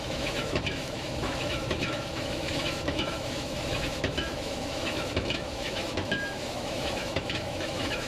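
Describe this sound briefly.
Fried rice sizzling in a wok while a metal ladle stirs and scrapes it, clanking against the wok.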